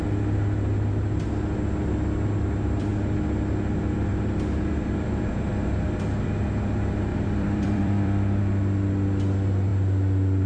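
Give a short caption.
Cabin drone of a De Havilland Canada Dash 8 Q400's turboprop engines and six-bladed propellers in the climb after takeoff, heard from a seat beside the propeller. It is a loud, steady hum with a strong low propeller tone and a stack of overtones, some drifting slightly in pitch.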